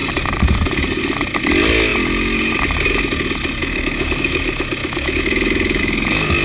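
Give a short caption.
KTM 300 two-stroke enduro motorcycle engine being ridden hard on rough trail, its pitch rising and falling over and over as the throttle is blipped and rolled off. Rattling of the bike and steady wind hiss on the on-bike camera run underneath.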